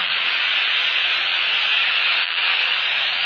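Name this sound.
rain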